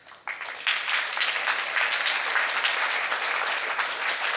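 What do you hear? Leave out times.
Audience applauding: a few scattered claps.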